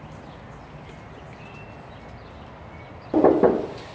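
A faint steady low hum, then near the end a dog barks twice in quick succession, loudly.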